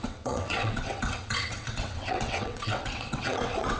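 A utensil stirring a creamy dressing in a glass bowl, clicking and scraping against the bowl in quick, irregular strokes.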